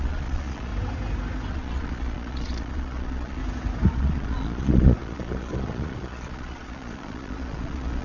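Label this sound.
vehicle engine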